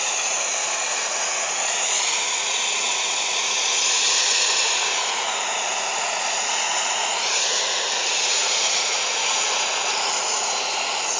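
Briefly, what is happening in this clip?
Hot-air balloon's propane burner firing in one long continuous blast, a loud steady rushing noise without a pitched engine note.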